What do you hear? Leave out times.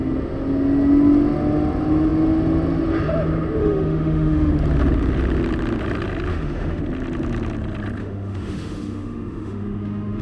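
Car engine heard from inside the cabin while driving hard on a race circuit: revs climb through the gears with sharp drops at each upshift, and fall away for long stretches when slowing for corners. Steady road and wind noise underneath.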